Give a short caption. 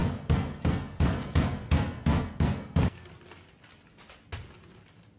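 Wooden rolling pin beating a block of butter wrapped in parchment paper on a stainless steel worktop, flattening the butter slab for puff pastry.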